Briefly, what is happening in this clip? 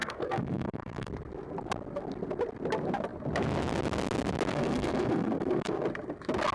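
Scuba diver breathing through a regulator underwater.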